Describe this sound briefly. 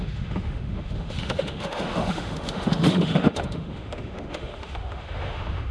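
Wind buffeting the microphone over water slapping against the jetski's hull.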